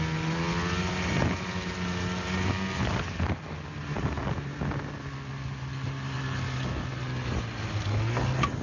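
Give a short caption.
Snowmobile engine running at speed along a trail, its pitch rising and falling with the throttle, with wind buffeting the microphone.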